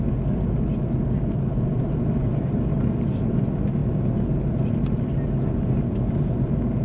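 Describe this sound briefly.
Steady cabin noise of an Airbus A330-300 at cruise, the low rumble of its engines and rushing airflow heard from a window seat inside the cabin. A few faint ticks come through the rumble.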